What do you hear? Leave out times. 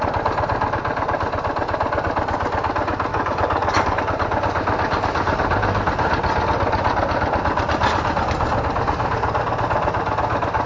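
Kubota single-cylinder diesel engine on a hand tractor running under way with a very rough, steady clatter and a few sharp clicks. The roughness is the sign of a worn bearing, which the mechanic places at the flywheel or gear side and later finds pitted.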